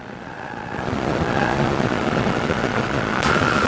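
Steady rushing outdoor background noise that builds over the first second and then holds, with one sharp click about three and a half seconds in.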